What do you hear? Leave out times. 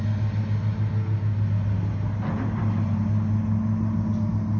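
Diesel engine of a large John Deere tracked excavator running steadily under load, with intermittent clanks and knocks of concrete rubble scraping and dropping as the bucket works.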